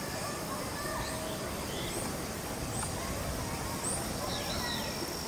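Wind rushing over the microphone, with faint high bird chirps repeating about once a second.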